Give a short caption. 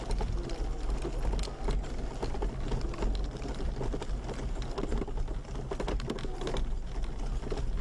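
Wheelchair rolling over a rough, lumpy dirt path: the wheels crunch on grit and the frame rattles in a dense run of small clicks, over a steady low rumble.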